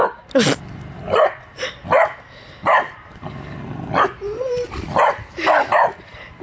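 A dog barking: about ten short, sharp barks with uneven gaps.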